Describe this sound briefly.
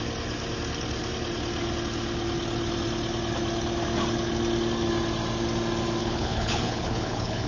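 Diesel engine of a Cat compact track loader idling steadily.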